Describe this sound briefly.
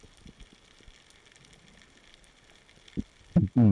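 Underwater ambience heard through a diver's camera.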